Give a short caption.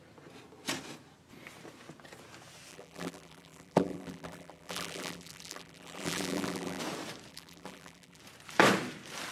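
A large cardboard shipping box being opened: a box cutter scraping and slicing along the packing tape, its blade going in with difficulty because the cardboard is soft. Knocks and scrapes of the box and its flaps are heard throughout.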